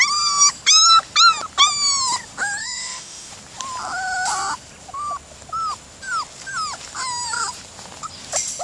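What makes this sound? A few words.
puppy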